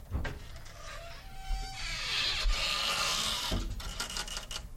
Sound effects > Objects / House appliances
Squeaky wood door opening